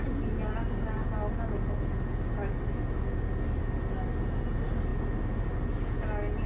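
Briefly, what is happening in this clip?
Cabin noise inside a 2002 New Flyer D40LF diesel city bus: a steady low drone from the running bus, with a thin steady high whine over it.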